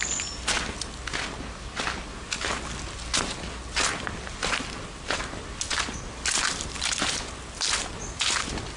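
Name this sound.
footsteps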